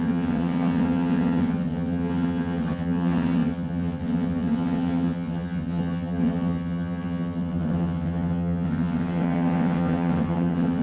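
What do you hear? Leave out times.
Ford Fiesta R2 rally car's engine heard from inside the cabin at racing speed, held at high revs and dropping sharply several times before climbing again with gearshifts and lifts, over a steady low rumble of tyres on the snowy road.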